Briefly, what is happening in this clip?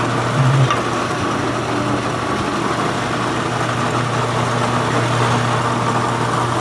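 Drill press motor running steadily while its bit drills a pilot hole through a cymbal.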